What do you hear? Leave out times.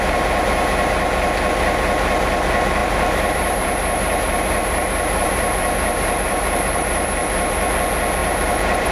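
The diesel engine of an EMD G12 locomotive, an EMD 567 two-stroke V12, running steadily while the locomotive stands still. It gives an even low rumble with a thin high-pitched whine above it.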